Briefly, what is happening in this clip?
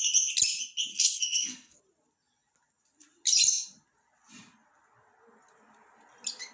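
Rosy-faced (peach-faced) lovebird calling.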